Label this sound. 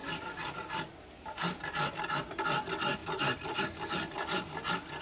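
file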